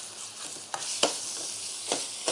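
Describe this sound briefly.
Beef and chilli paste in oil sizzling in a hot wok over a gas flame, with frequent short scrapes and clinks of a metal ladle against the wok as it is stir-fried.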